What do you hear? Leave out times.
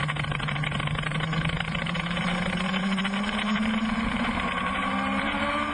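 Kawasaki ZX-12R's inline-four engine running hard at track speed.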